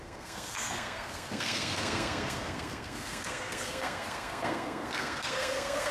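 Ice hockey play in an echoing arena: sharp clacks and thuds of sticks and puck, with a loud hiss of about a second, like skates scraping the ice, just after a second in. Near the end a voice holds one long shouted note.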